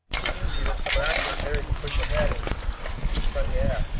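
A moment of silence, then several people talking indistinctly over an uneven low rumble, with scattered knocks.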